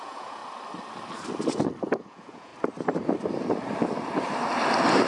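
Renault eight-wheel lorry approaching and passing on a wet road: its engine running and tyres hissing through the spray, growing louder toward the end. Wind buffets the microphone about one and a half to two and a half seconds in.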